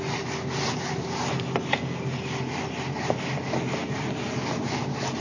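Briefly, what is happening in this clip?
Handheld whiteboard eraser wiping marker writing off a whiteboard, faint rhythmic rubbing strokes back and forth.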